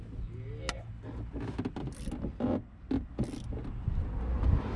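Socket wrench working the seized top mounting nut of a 2007 Ford Mustang's worn rear shock absorber: scattered metallic clicks and clunks, with a sharp click about a second in, as the stuck bolt is forced.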